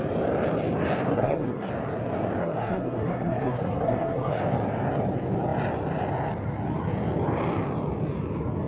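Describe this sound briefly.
Saab JAS 39 Gripen C fighter's single Volvo RM12 turbofan engine, a loud, steady jet noise as the jet flies past and climbs away.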